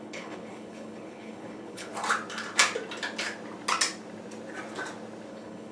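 A glass jar with a screw lid and other small kitchen things handled on a table: a run of sharp clinks and knocks starting about one and a half seconds in, the loudest two near the middle.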